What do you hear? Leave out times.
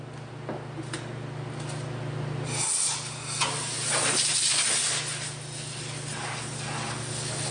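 Compressed-air blow gun hissing in long blasts as it blows dirt and debris out of an engine bay with the cylinder heads removed.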